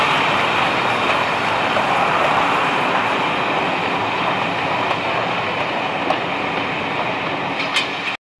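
Passenger train rolling along the track: a steady wheel-on-rail noise with a few faint clicks, breaking off abruptly near the end.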